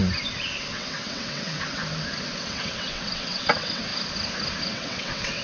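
Insects droning steadily at one high pitch over a faint background hiss, with a short vocal sound just after the start and a single sharp click about three and a half seconds in.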